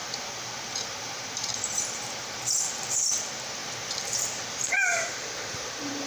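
A baby's short, high-pitched squeal about four and a half seconds in, dropping slightly in pitch at the end. A couple of faint hissy rustles come before it.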